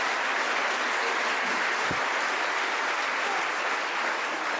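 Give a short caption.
A congregation applauding at length.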